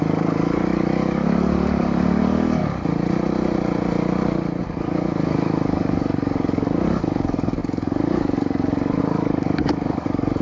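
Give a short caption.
Dirt bike engine running close by on a trail ride.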